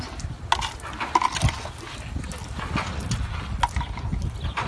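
A few soft clicks and scuffs of an animal feeding from sandy ground, over a low steady rumble of wind on the microphone.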